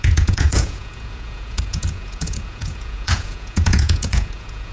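Computer keyboard typing: short, irregular bursts of keystrokes with pauses between them.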